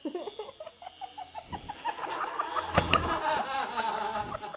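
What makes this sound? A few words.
laughter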